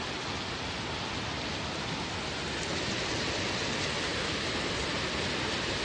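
Heavy rain falling over a fast-flowing floodwater torrent: a steady hiss that grows slightly louder about two and a half seconds in.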